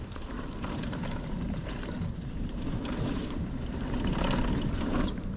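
Wind rushing over the microphone and mountain-bike tyres rolling on a dirt trail, a low rumble with a scatter of gravelly crackle, growing steadily louder as the bike gathers speed.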